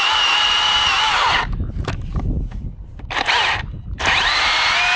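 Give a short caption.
Battery-powered top-handle chainsaw run in several bursts as it cuts through the dead cherry trunk. Its high whine sags in pitch under load, falls away as the trigger is released, and stops completely between bursts.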